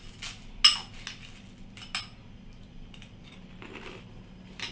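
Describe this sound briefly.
Metal spoon clinking against a ceramic bowl while someone eats, a run of scattered clinks and scrapes.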